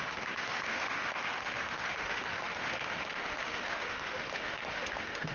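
Spectators applauding: many hands clapping steadily.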